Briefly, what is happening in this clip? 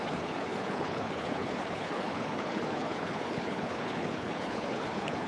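Steady rushing of a fast-flowing mountain river, the Medicine Bow River, as an even wash of water noise.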